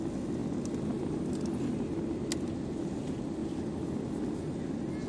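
Steady cabin noise of a Boeing 737 airliner in flight, a loud, even rumble of engines and airflow heard from a window seat. A light click sounds about two and a half seconds in.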